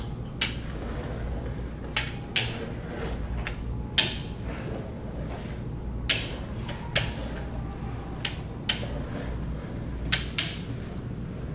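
Rolling pin knocking and clicking against a floured wooden table as bread dough is rolled out: about ten sharp, irregular knocks, some with a short ring.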